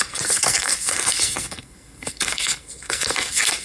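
Paper packaging crinkling and rustling as a small cardboard jewelry box and its card insert are handled: a run of short, scratchy crackles with a brief lull about halfway through.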